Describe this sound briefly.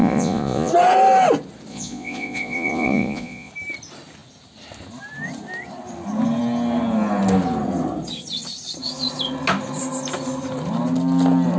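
Cattle mooing over and over, long calls following one another and overlapping.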